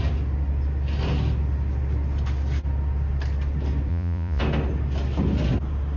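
A large metal plate scraping and sliding against the truck's metal body as it is worked into place, in several short scrapes. The loudest comes about five seconds in, with a ringing metallic squeal. A steady low hum runs underneath.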